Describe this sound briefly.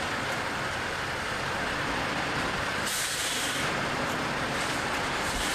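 Heavy diesel engines running steadily.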